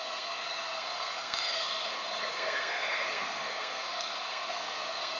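Steady, low background hiss of room tone, with a brief soft noise about one and a half seconds in.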